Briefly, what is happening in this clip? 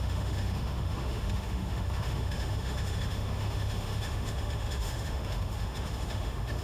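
The 1990s Mitsubishi engine of an old medium bus running under way, heard from inside the cabin: a loud, steady low drone with road noise coming through the open windows.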